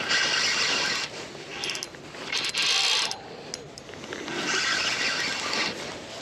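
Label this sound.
fishing reel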